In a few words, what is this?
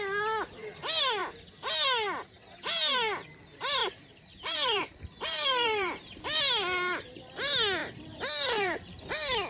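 kitten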